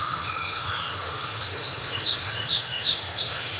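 Birds chirping: short high chirps repeating a few times a second over a steady background hiss, heard through a video call's shared audio.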